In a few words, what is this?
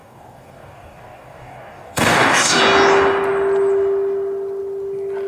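rifle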